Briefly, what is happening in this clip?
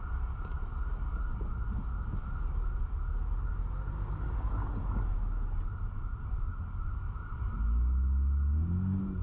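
Ambulance siren wailing in a fast, steady warble over city traffic noise.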